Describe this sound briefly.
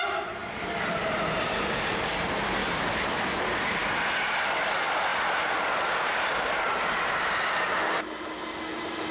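Electric passenger trains running past at speed, several passages cut one after another: coaches rolling by with wheels clattering over the rails.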